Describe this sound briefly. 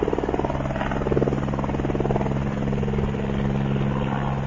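Airbus AS350 B3 single-turbine helicopter running with its main rotor turning: a steady rotor beat over turbine noise.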